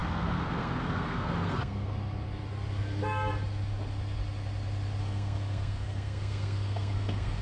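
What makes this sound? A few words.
motorcycle engine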